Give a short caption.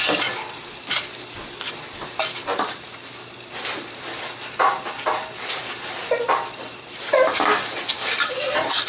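Small laser-cut wooden model-plane parts handled and set against each other and the work table: irregular light clicks, taps and clatter.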